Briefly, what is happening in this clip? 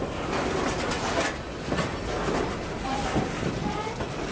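Freight cars of a Norfolk Southern manifest train rolling past close by: a steady rumble of steel wheels on rail.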